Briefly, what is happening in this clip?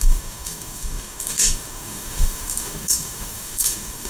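Spoon clicking and scraping against a bowl during eating: a few scattered, soft clicks.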